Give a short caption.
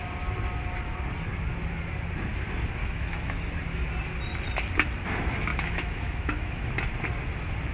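Steady ferry-harbour ambience: a low rumble under an even hiss.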